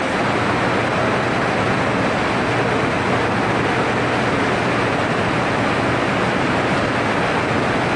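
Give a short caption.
Newspaper printing-plant machinery running: a steady, even rush of noise from the conveyors and presses.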